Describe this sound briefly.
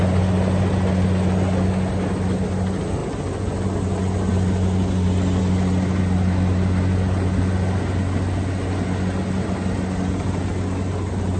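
Kubota DC-70 Plus combine harvester running steadily under load as it cuts and threshes rice: a deep, even diesel engine drone with the noise of the cutting header and threshing mechanism over it.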